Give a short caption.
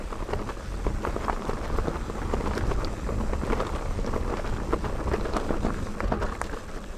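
Mountain bike ridden fast down a rough dirt singletrack: a continuous dense clatter of the bike rattling over the bumpy trail and tyres on dirt, with low wind rumble on the handlebar-mounted microphone.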